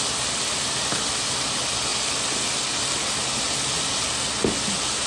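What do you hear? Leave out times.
Julienned potato strips frying in oil in a pan: a steady sizzle.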